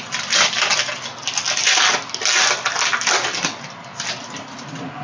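Foil wrapper of a Panini Prizm basketball cello pack crinkling and tearing as it is ripped open by hand. The crackling comes in bunches, loudest between about two and three and a half seconds in, and eases off near the end.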